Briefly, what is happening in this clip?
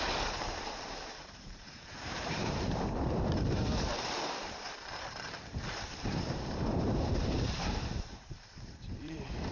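Wind buffeting the camera microphone and skis scraping over firm, packed snow while skiing downhill.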